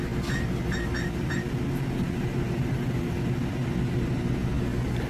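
Steady machine hum with several fixed low pitches, and a few short high chirps in the first second and a half.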